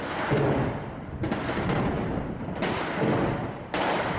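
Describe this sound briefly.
Heavy weapons fire during shelling.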